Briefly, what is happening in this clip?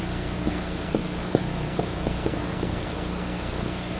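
Steady electrical hum with a faint high whine, under soft irregular ticks and taps of a marker writing on a whiteboard.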